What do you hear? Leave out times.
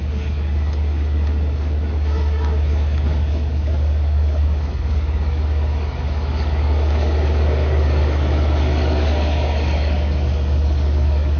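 Long Island Rail Road diesel train running with a loud, steady low rumble.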